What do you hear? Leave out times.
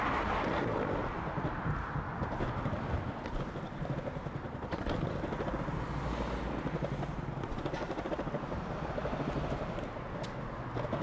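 Longboard wheels rolling over pavement paving slabs, with a constant rumble and rapid clicks at the slab joints, and street traffic behind.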